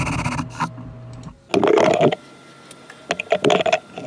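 Ryobi cordless drill spinning a hole saw through plywood, a steady motor whine that stops about a second in. Then a run of sharp wooden clacks and knocks around two seconds in, and a few more near the end, as the drill is set down and the plywood piece and bench clamp are handled.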